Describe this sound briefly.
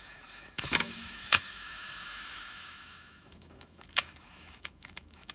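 Small metal parts of a Shimano Calcutta Conquest 400 baitcasting reel clicking, tapping and knocking as the reel is put back together with a screwdriver.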